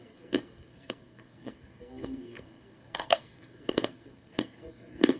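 Chalk sticks being bitten and chewed: irregular sharp crunches, several coming in quick pairs, with softer chewing between.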